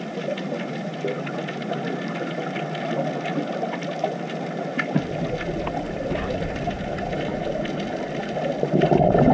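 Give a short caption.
Underwater sound recorded on a scuba dive: a steady low rushing hiss.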